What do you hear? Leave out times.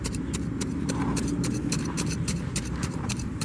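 Crackly crunching of dry grass and soil as a freshly dug hole is pushed closed and trodden down, a run of short crisp clicks, over a steady low rumble in the background.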